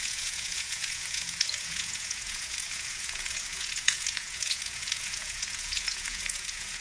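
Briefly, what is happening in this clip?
Minced-meat hamburger patties sizzling in hot oil in a frying pan.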